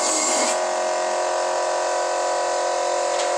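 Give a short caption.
A steady, high-pitched mechanical drone from the engine bay during an engine carbon-cleaning job.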